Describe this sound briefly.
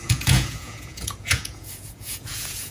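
Clicks and knocks of a disassembled cassette walkman's parts being handled and set down: the plastic case and the metal cassette mechanism.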